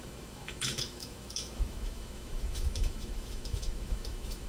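Light clicks and taps of small metal and plastic parts handled by fingers: the screw and brush holder of a car alternator being fitted back in place. A few sharper clicks come about a second in, then fainter scattered ticks.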